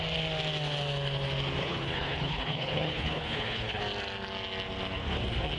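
Classic racing car engines running hard around the circuit, heard from trackside, their notes sliding down in pitch several times as cars pass or ease off.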